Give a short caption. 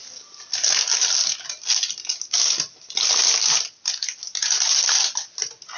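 Baking paper and aluminium foil rustling and crinkling in irregular bursts as handfuls of seasoned meat and vegetables are laid onto the paper and it is folded over.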